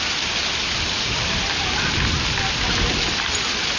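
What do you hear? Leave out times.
Steady hiss of water rushing through a PVC irrigation pipe outlet as its valve is handled.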